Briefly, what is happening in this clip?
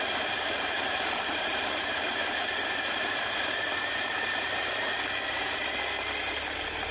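Electric espresso grinder running, grinding coffee beans into a portafilter held under its spout: a loud, steady motor whirr with a faint whine.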